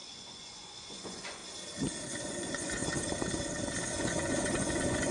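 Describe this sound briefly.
A two-burner liquid-fuel camp stove burner, lit with a match, hissing steadily as it burns with tall yellow warm-up flames.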